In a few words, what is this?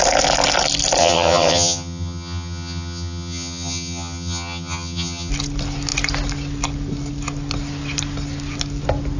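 liquid pouring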